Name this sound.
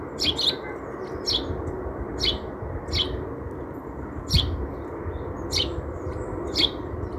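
bird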